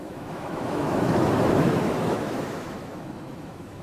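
Sea surf on a beach: a wave breaks and washes in, swelling to its loudest about one and a half seconds in, then fading away.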